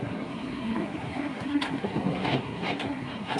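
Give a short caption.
JCB 3DX backhoe loader's diesel engine running steadily under load while the machine works earth.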